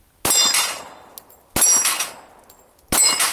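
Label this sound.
gunshot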